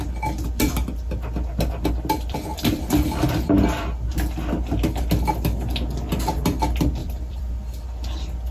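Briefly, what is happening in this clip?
Wire whisk beating cream cheese frosting in a glass bowl: rapid, uneven clicking of the wires against the glass and through the thick mixture.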